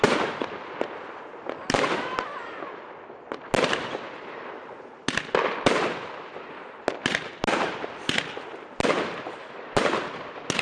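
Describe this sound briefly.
Fireworks display.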